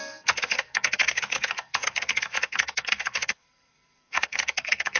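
Rapid clicking of keys being typed on a keyboard, in two quick runs with a short silent pause between them about three and a half seconds in.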